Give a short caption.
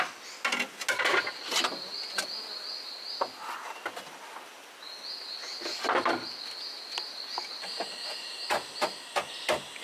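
Bamboo poles knocking and clattering as slats are handled and fitted into a bamboo wall, with several sharp clusters of knocks.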